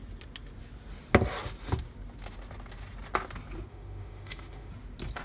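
Handling noise from a plastic PAR56 LED pool lamp being set down and handled: a few short knocks and rustles, the loudest about one and a half seconds in.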